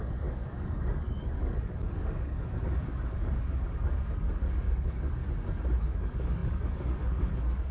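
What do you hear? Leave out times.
Freight train tank cars rolling past, a steady rumble of steel wheels on rail.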